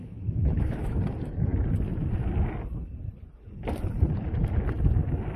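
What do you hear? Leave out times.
Wind buffeting the camera microphone and tyres rolling over packed dirt on a mountain bike moving fast down a jump trail, with knocks and rattles from the bike over bumps.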